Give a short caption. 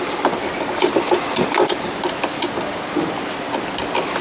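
Screwdriver turning out the screws that hold a SaluSpa hot tub pump's plastic housing together.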